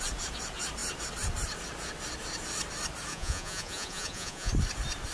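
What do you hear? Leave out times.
Northern Flicker nestlings begging inside the nest cavity.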